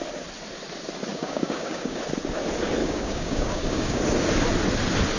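Snowboards sliding downhill over packed snow, a steady scraping hiss, with wind rumbling on the microphone. The rumble lulls for the first two seconds, then comes back, getting louder toward the end.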